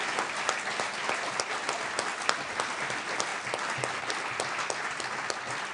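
Audience applauding, a dense patter of many hands clapping that eases off slightly toward the end.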